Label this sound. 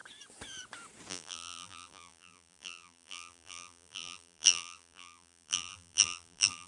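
budgie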